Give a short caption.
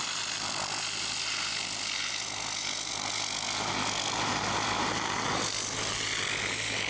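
High-pressure water jet blasting stone quay edging: a loud, steady hiss over the low, even hum of the washer's pump engine.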